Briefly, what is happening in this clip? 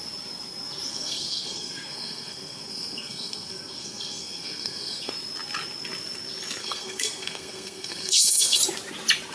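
Outdoor ambience with a steady, high, thin tone through most of it.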